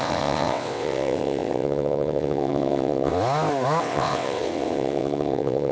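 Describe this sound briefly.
Two-stroke petrol chainsaw cutting through tree branches.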